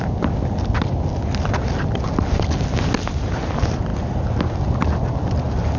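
Spec tennis rally: paddles striking the ball and the ball bouncing on the hard court, heard as a few scattered sharp knocks, the clearest about one, two and a half and three seconds in, with shoes moving on the court between them.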